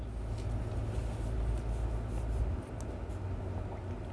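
Stylus writing on a tablet screen: faint scratches and light taps as handwriting is drawn, over a steady low hum.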